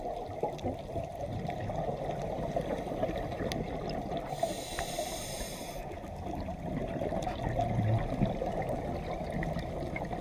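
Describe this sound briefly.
Scuba diver breathing through a regulator underwater.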